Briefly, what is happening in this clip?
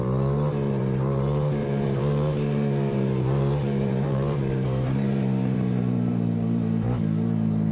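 Dirt bike engines running.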